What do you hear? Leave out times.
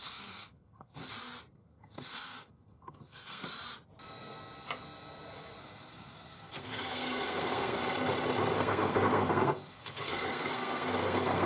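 Turning gouge cutting into a spalted maple and mahogany bowl blank spinning on a lathe, hollowing out the inside of the bowl.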